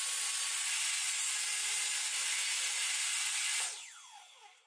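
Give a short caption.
Benchtop table saw running with boards being pushed through the blade, a loud steady rasping whine.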